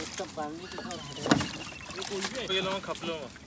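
Indistinct voices, with two sharp knocks about a third of a second and about a second in.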